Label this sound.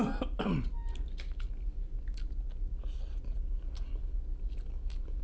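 person eating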